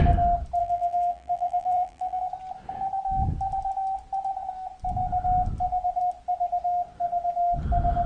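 Morse code sidetone of about 700 Hz from FLdigi's CW mode, keying the letter V over and over as a continuous test transmission. Its pitch is nudged slightly higher for a few seconds, then settles back down.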